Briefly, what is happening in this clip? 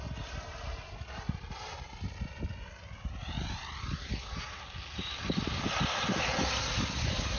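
An HSP radio-controlled buggy's motor whining as it drives across a sand dune, with wind gusting on the microphone.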